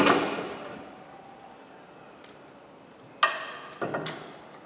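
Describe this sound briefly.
Metal clanking as a van's front wheel hub and brake disc are fitted back onto the stub axle.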